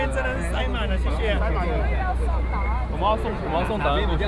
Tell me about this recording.
Walking through the site in protest, People cheering, Nearby streets are packed with all the people participating in the protest, The number of people participating in protests over Half a million, Binaural recordings, Sony PCM D100 + Soundman OKM II